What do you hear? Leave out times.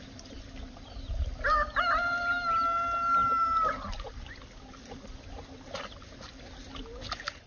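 Farmyard poultry: chickens and geese calling, with goslings giving faint high peeps.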